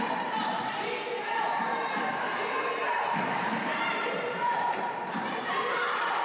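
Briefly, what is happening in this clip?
A basketball being dribbled on a wooden gym floor during live play, with voices calling across a large, echoing gym.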